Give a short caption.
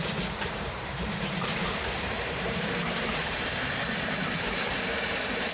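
Stadler FLIRT electric multiple unit passing close by, its wheels clicking over rail joints and switches. It grows louder as it nears, and a steady whine joins in as it goes by.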